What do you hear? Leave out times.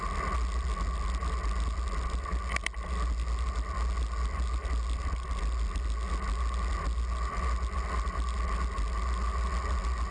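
Steady, loud rumble of wind buffeting a GoPro camera mounted on a moving road bike, mixed with the bike's tyre and road noise, with a constant hum running through it.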